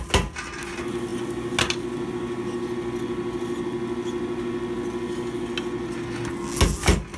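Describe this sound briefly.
Power hammer striking a red-hot steel plate on a texturing die.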